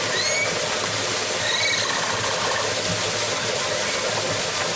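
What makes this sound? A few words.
capybara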